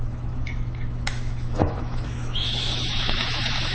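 A long draw on a vape, heard as a steady hiss of air through the tank, starting a little past halfway and lasting about a second and a half. A couple of small clicks come before it, and a steady electrical hum sits under everything.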